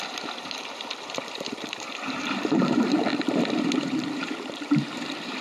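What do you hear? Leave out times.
Underwater ambience picked up by a camera held under the sea.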